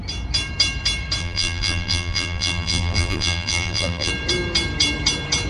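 Railroad grade-crossing warning bell that starts ringing abruptly and keeps up a steady, even clang of about four strikes a second, the warning that a train is approaching.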